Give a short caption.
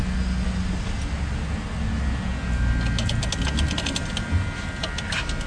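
Scattered clicks and light metal knocks from hand work and a tool on the intake parts of an individual-throttle-body kit, over a steady low rumble.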